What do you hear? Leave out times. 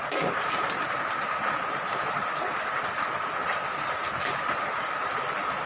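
Scissors snipping and plastic packaging crinkling as an orange courier pouch is cut and torn open.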